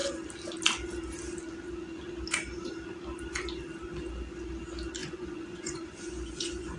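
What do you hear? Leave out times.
Close-miked eating sounds from a man eating rice and chicken biryani with his fingers.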